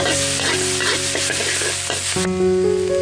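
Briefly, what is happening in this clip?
Minced garlic and spring onion sizzling in hot oil in a steel wok, a metal spatula scraping and tapping against the pan in quick, repeated strokes as it stirs.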